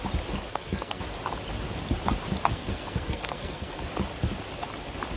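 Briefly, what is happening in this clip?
A dog eating from a wooden bowl: a run of irregular wet smacks and crunching clicks as it chews and laps up chopped watermelon, carrot, egg and meat.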